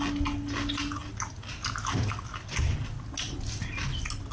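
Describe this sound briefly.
Close-up eating by hand: fingers squishing rice and carp curry on a steel plate, with wet chewing and crunching, heard as a dense string of short wet clicks and smacks.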